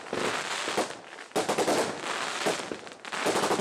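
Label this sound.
fireworks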